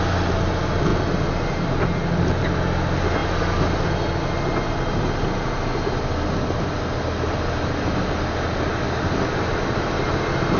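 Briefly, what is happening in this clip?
Western Star semi truck's diesel engine running steadily in third gear direct, fully loaded on a long downhill, with tyre and road noise, heard from inside the cab.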